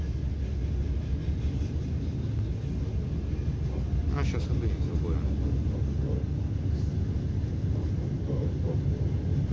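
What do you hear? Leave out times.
Steady low rumble of an ES2G electric train running along the track, heard from inside the carriage, with a few brief higher clicks or squeaks.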